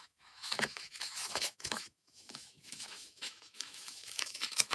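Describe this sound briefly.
Sticker sheet and its backing paper being handled and peeled: stiff paper rustling and crinkling in irregular bursts with small clicks, broken by a few brief pauses.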